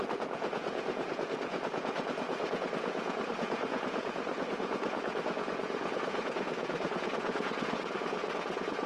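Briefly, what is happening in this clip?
Kaman K-MAX heavy-lift helicopter's intermeshing twin rotors beating in a rapid, steady chop.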